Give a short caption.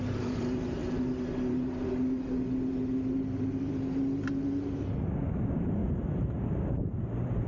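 Steady road and traffic noise heard from a moving bicycle.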